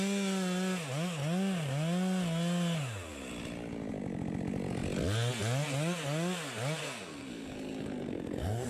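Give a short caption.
Stihl MS 462 C two-stroke chainsaw running at high revs while cutting into a spruce trunk. Its pitch dips under load and sweeps back up as the throttle is eased off and opened again, several times.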